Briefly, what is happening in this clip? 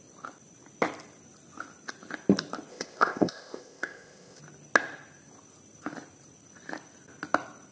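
Close-miked ASMR eating.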